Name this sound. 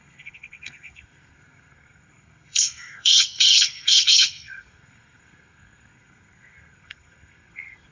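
black francolin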